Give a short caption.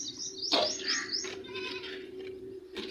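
Metal shovels scraping and scooping loose soil.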